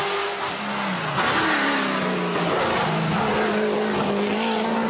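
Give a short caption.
Mid-engined Ford V8 of a De Tomaso sports car driven hard through tight bends.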